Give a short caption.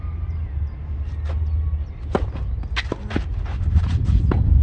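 Tennis rally on a clay court.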